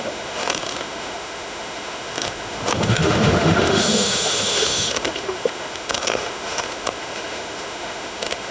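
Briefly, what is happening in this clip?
Diver's scuba breathing underwater: three or four long bursts of exhaled bubbles rumbling out, with a high hiss from the regulator, over scattered small clicks and crackles.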